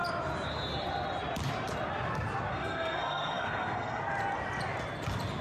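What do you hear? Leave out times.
Echoing hall full of voices and shouts, with sharp thumps of volleyballs being hit and several short referee whistles.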